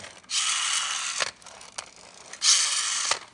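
Die-cast toy bus's pull-back spring motor: a short whine falling in pitch as the motor runs down, then two rasping, clicking bursts about half a second in and two and a half seconds in as the bus is dragged backwards on its wheels to wind the motor. The second burst is the louder.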